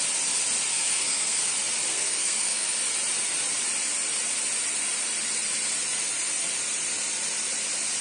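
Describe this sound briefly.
Ergin ER 4200 automatic carpet washing machine running, its 80–120 bar rinse jets spraying water onto a rug on the conveyor with a steady hiss over a steady motor hum.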